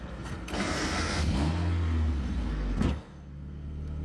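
Mazda NA Miata engine revved for about two seconds, then dropping back suddenly to a steady idle.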